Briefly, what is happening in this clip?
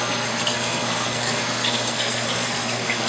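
Reef aquarium water circulation: steady trickling and bubbling with many small drips and pops, over a steady low hum.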